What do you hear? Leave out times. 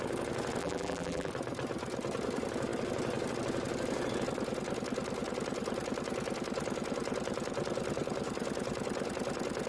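Embroidery machine stitching steadily at speed, a dense rapid needle clatter.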